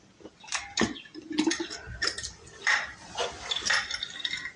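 Glass jar with a blue flip-top lid and wire clasp being closed and handled: a series of sharp clicks and clinks, with roasted groundnuts and corn shifting inside.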